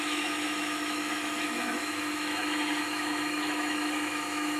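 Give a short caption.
Record Power WG250 wet stone grinder running steadily, its motor giving a constant hum with a clear steady tone.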